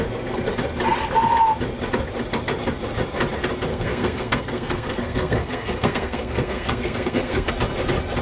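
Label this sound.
steam whistle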